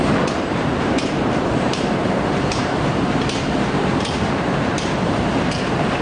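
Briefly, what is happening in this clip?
Sawmill machinery running steadily.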